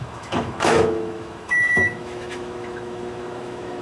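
Over-the-range microwave door shut with a sharp knock, then a single keypad beep, and the microwave starts running with a steady hum as it begins a 30-second heating interval.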